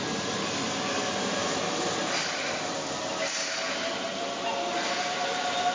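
Keihan 7200-series electric train pulling out of a station, its VVVF inverter and traction motors whining in steady tones over the rolling noise of the cars.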